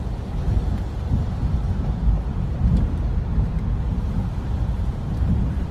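Car running and moving, heard from inside the cabin as a steady low engine and road rumble.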